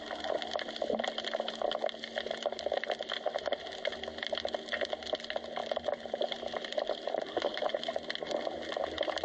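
Seabed soundscape recorded underwater: a dense, steady crackle of sharp clicks and snaps.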